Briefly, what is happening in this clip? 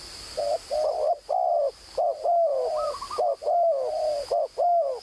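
Spotted doves cooing.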